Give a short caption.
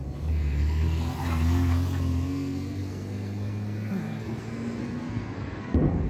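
Street traffic: a car engine running close by, a couple of short car horn toots, and a few sharp thuds.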